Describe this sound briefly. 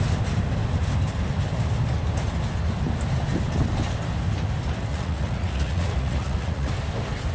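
A freight train's cars rolling past close by: a steady low rumble of steel wheels on rail, with scattered faint clicks.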